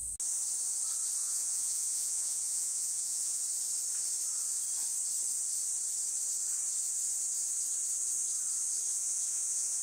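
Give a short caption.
Chorus of cicadas.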